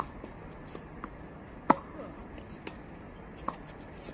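Tennis ball being hit back and forth in a rally on a hard court: sharp pops off racket strings and ball bounces at irregular intervals, the loudest about two seconds in.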